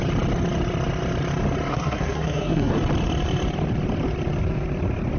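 Motorcycle engine running loudly and steadily.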